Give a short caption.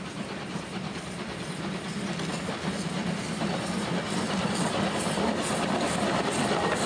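Narrow-gauge steam locomotive hauling a short train of coaches, approaching and passing close. Its sound grows steadily louder as it nears.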